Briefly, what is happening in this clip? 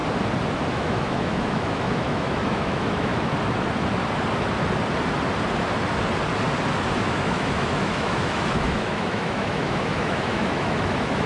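Whitewater rapid rushing over boulders close to the microphone: a steady, unbroken wash of water noise.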